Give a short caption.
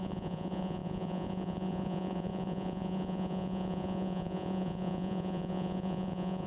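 Honda CB400 Super Bol d'Or's inline-four engine running steadily under way.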